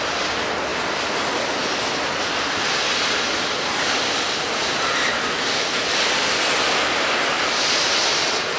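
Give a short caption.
A double-stack intermodal freight train rolling past, its steel wheels on the rails making a steady rumble and clatter.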